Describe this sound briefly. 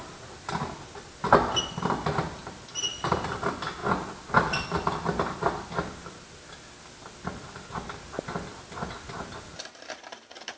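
Hand-tool work inside the aluminium-tube fuselage.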